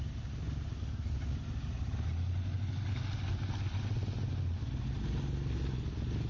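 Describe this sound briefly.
ATV engines running and revving up and down as the quads work through mud.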